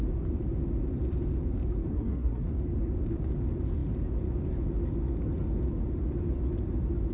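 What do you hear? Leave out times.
Airbus A320 cabin noise on approach, heard inside the cabin by the wing: a steady, even rumble of the engines and airflow, heaviest in the low end.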